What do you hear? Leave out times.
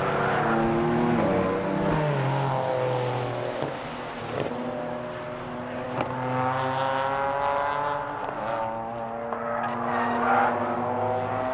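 Several cars' engines and exhausts sounding as the cars come through a pair of circuit corners one after another at track-day pace. The engine pitch falls and rises again as they lift off and accelerate, with more than one car heard at once.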